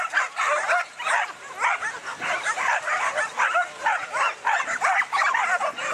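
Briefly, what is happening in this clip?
Many dogs barking and yipping together without a break.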